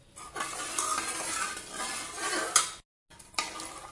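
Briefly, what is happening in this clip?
A steel ladle stirring thin tamarind rasam in an aluminium kadai: liquid swishing and splashing, with the ladle scraping and clinking against the pan.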